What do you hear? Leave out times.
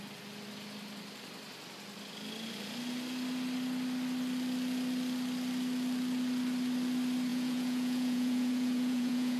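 Small gasoline engine of a leaf blower running at a steady high speed.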